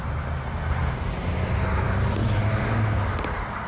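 Road traffic: cars driving through an intersection, a steady low engine and tyre rumble that swells about halfway through as a car passes close by. A couple of brief clicks come near the end.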